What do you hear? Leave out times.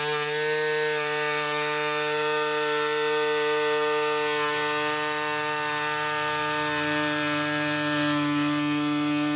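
Pink Power cordless electric scissors running, a steady buzzing motor whine as the blades cut through cardboard.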